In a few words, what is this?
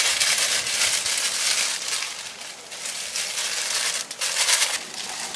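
plastic gloves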